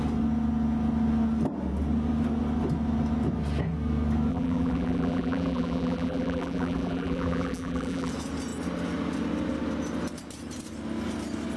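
Hydraulic drive of a 1100-ton scrap shear baler running steadily under load: a constant machine hum with a low tone, as the ram pushes a mass of scrap rebar through the shear. A few short metal knocks from the scrap are heard along the way.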